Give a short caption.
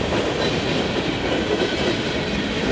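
Covered hopper cars of a freight train rolling past close by: a steady rumble of steel wheels on the rails, with faint clacking and thin high ringing from the wheels.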